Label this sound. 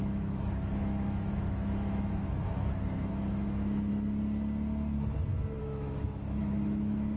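car engine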